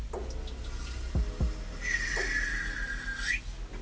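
Felt-tip marker dragging across paper: one faint squeaky stroke about a second and a half long near the middle, after a few soft taps of the pen.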